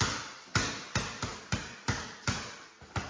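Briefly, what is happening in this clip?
Basketball dribbled on a tile floor.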